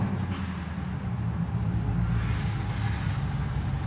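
Supercharged 5.4-litre V8 of a Ford SVT Lightning pickup running steadily at low speed as the truck rolls in. It is misfiring, a catalyst-damaging misfire that flashes the check-engine light and that the scanner then reads as a cylinder 3 misfire.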